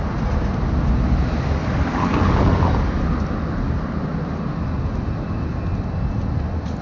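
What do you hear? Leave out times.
City street sound.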